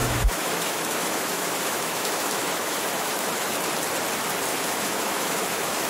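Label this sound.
rain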